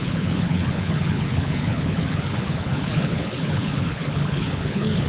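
Steady low rumbling outdoor background noise with no distinct events, and a faint high chirp about one and a half seconds in.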